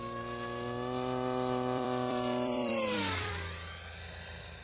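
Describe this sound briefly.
Radio-controlled model aircraft making two fast passes. The whine of its motor and propeller grows louder.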